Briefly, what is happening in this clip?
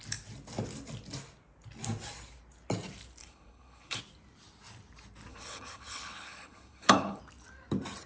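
Kitchen knife cutting raw beef tripe on a wooden cutting board: irregular slicing and scraping strokes, with the blade knocking on the wood.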